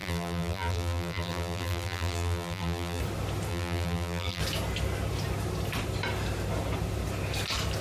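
Soft wet squelches and light taps of marinated raw chicken pieces being handled and pressed into a ceramic baking dish among chopped vegetables, scattered irregularly over a steady low hum.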